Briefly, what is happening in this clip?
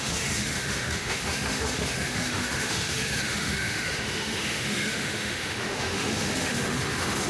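A long freight train rolling past at speed.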